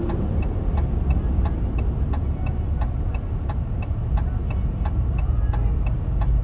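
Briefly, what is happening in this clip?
A car's turn-signal indicator ticking steadily and evenly in the cabin, over a low rumble of the idling car and passing traffic.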